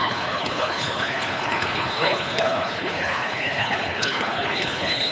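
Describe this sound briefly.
Basketball being dribbled on a hardwood court, with sneakers giving short high squeaks several times, under the indistinct chatter of many voices in a large hall.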